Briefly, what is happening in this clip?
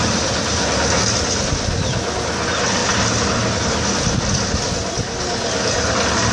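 Drum concrete mixer's engine running steadily while it mixes concrete, with a faint wavering whine coming and going.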